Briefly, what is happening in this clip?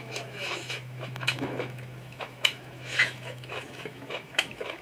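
Close-miked chewing of pork: a string of short, sharp mouth clicks and smacks, faint overall.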